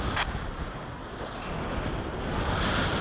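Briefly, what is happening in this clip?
Airflow in paraglider flight buffeting the camera's microphone.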